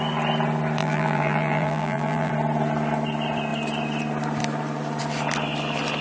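Steady low mechanical hum made of several steady low tones, like a running electric motor. A few short high chirps come about half a second in and again around three and a half seconds in, and a quick rattle of about eight sharp clicks near the end is the loudest sound.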